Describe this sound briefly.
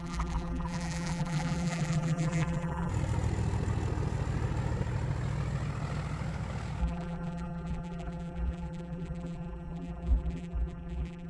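A convoy of diesel locomotives, Class 26 26038 among them, approaching and passing.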